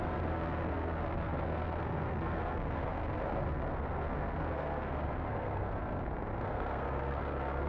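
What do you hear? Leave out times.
Suzuki DR-Z400 single-cylinder four-stroke dirt bike engine running steadily while riding, with wind rushing over the microphone.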